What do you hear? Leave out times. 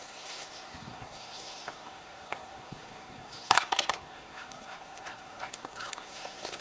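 A dog moving about.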